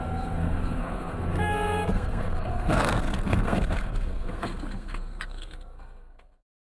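Vehicle running on a wet road, heard from the cab with a steady low engine drone. A short horn toot comes about one and a half seconds in. Then a loud rushing, rattling noise lasts about two seconds while passing close alongside a truck, then fades and cuts off near the end.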